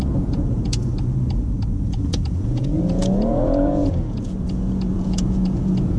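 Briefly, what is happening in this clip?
BMW M140i's turbocharged straight-six with an M Performance exhaust, heard from inside the cabin while driving.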